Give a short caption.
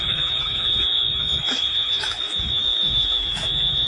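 A steady high-pitched alarm tone sounds without a break, over a low rumbling noise, with a few sharp clicks.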